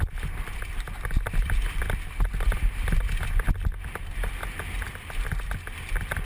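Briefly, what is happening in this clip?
Wind buffeting the microphone of a helmet-mounted camera on a downhill mountain bike riding a dirt trail. Under it runs a deep rumble, broken by irregular knocks and rattles from the bike over the rough ground.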